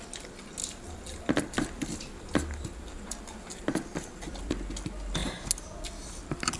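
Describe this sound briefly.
Two people eating egg chow mein fast: noodles slurped and chewed.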